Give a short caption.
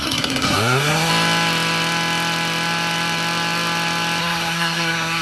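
Komatsu Zenoah G2KC 23cc two-stroke brush-cutter engine, fitted with a new two-needle carburettor, running on the floor.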